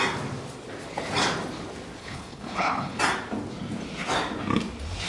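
Fattening pigs crowded in a pen, grunting and giving short, sharp squeals, one every half second to a second.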